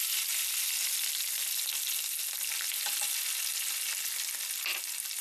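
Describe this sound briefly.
Food deep-frying in a pot of hot oil.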